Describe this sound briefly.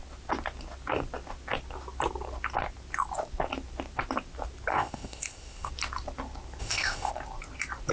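Close-miked chewing of chewy cream-filled rice cake, a continuous run of many short, irregular mouth clicks and smacks.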